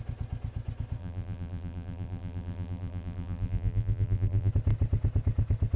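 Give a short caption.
Royal Enfield Meteor 350's 349cc single-cylinder air-oil-cooled engine starting on the button and settling into a steady, even thump at idle through its stock exhaust.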